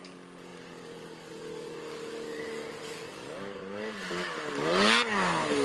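Snowmobile engine running steadily, then revved up and back down twice in deep snow, with a brief rush of noise at the second rev. It is louder and steady after that.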